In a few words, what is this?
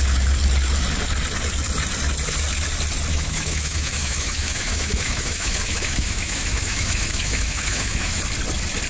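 ship wake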